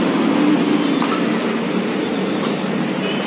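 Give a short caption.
Compressed air blowing flushing liquid through a car's air-conditioning lines.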